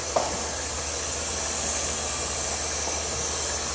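Steady high hiss of compressed air in the denester's pneumatic supply, over a low steady hum, with one short sharp click about a third of a second in.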